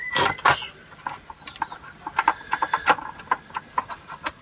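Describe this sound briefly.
Screws and hand tools handled on a plastic R2-D2 droid part.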